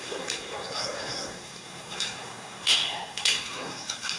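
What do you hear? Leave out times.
Scattered sharp metallic clicks and clacks of .45 ACP pistols being loaded and handled.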